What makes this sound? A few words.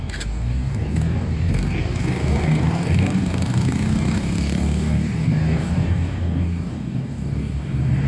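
ATV engine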